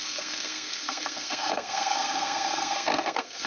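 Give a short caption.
A freshly steamed wooden rib being handled and worked into a wooden boat's hull: irregular knocks and wooden clatter over a steady hiss.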